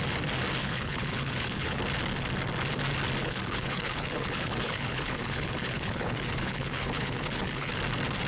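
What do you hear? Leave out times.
Steady, loud noise inside a car driving on a rain-soaked road: the hiss of wet tyres and rain over a low, steady engine hum.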